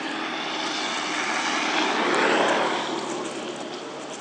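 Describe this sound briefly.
A passing engine.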